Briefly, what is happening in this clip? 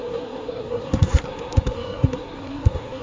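Steady electrical mains hum with a mid-pitched whine in the recording.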